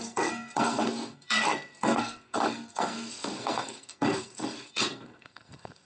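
Perforated steel spatula scraping and knocking around an aluminium kadai while stirring toor dal being dry-roasted, the grains rattling against the pan. About two to three strokes a second, with a faint ring from the pan; the stirring stops a little over four and a half seconds in.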